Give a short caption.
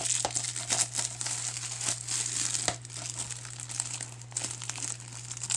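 Clear plastic shrink wrap being torn and peeled off a DVD case, with continuous crinkling and crackling and small sharp snaps, over a steady low hum.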